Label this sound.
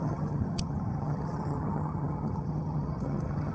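road traffic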